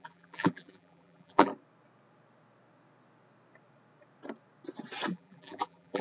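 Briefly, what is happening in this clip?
A 2013-14 Upper Deck The Cup hockey card box being opened and unpacked by hand: a few sharp knocks and clicks of the box and its lid, with short scraping and sliding as the cards are drawn out of the box's insert and stacked.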